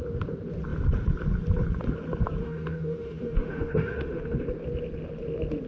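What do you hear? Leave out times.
Muffled rubbing and knocking of fabric against a covered camera microphone, with a couple of sharper bumps and a faint steady hum underneath.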